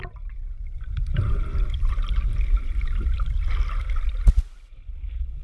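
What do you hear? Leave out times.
Muffled underwater water noise heard through a GoPro's waterproof housing as a snorkeler swims: a steady low rush of moving water, with a few sudden knocks and gurgles and brief drops in level.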